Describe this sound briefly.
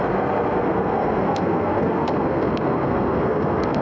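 Go-kart engine running hard as heard from the driver's seat, its pitch rising and falling with the kart's speed through the corners.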